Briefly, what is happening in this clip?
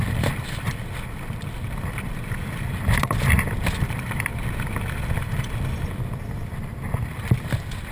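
Mountain bike ridden fast over rough singletrack.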